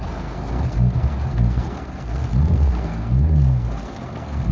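Honda Civic Type R FL5's turbocharged 2.0-litre four-cylinder through a Spoon exhaust with both resonators deleted, heard from inside the cabin while driving. The engine note rises and falls with the revs a few times, with no drone.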